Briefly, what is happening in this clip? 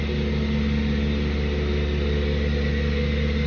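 Excavator's diesel engine running steadily at an even speed, heard close up from on the machine.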